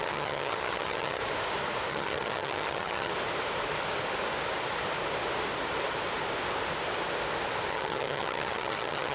得子口溪, Jiaoxi Township - Stream sound
Stream sound
Zoom H2n MS+ XY